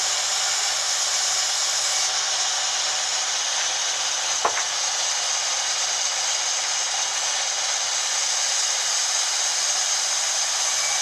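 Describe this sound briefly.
Sawmill vertical band saw running and cutting lengthwise through a long timber plank, a loud steady hiss.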